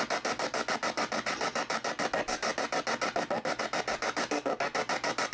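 Spirit box radio sweeping through stations: a steady stutter of static chopped into rapid pulses, about ten a second.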